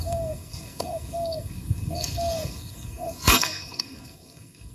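Spotted doves cooing in short repeated notes, with a single sharp air-rifle shot about three and a half seconds in; the cooing goes on after the shot.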